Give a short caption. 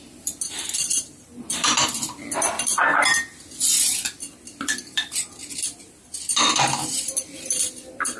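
Plastic spoon knocking and scraping against glass bowls as spice powders are spooned out: irregular clinks and taps.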